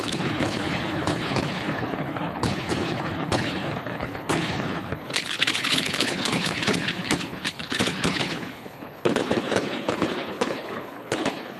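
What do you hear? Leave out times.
Fireworks finale fired at close range: a dense, continuous barrage of rapid launches and bangs.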